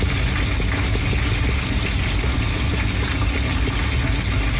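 Buffalo sauce of butter, hot sauce, soy sauce and honey simmering in a pan: a steady bubbling hiss with small irregular pops.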